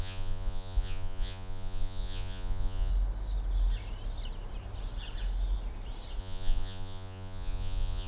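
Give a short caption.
Small garden birds, tits among them, calling with short high chirps and notes throughout.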